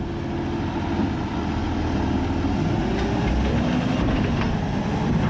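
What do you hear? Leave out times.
Peterbilt split-body garbage truck's diesel engine running steadily.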